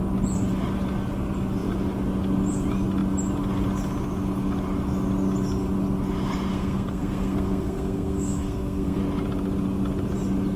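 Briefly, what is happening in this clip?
A steady low mechanical hum.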